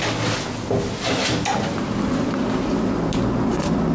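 Elevator doors being opened and passed through: a series of mechanical clicks and clatters over a low hum, with the loudest, sharpest click near the end.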